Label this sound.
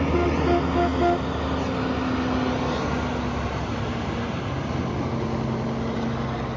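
semi truck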